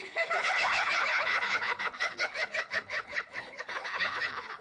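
High-pitched giggling laughter, a run of quick laughs lasting nearly five seconds.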